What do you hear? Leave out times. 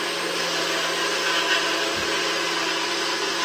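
Electric blender running steadily, blending pineapple chunks and ginger with a little water into juice.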